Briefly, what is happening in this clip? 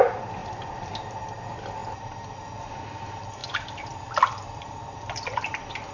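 Coconut milk pouring and dripping from a tin can into a cast-iron pot of curry sauce.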